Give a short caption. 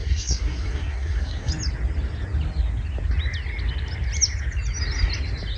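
Birds singing: a dense, continuous run of high chirps and trills.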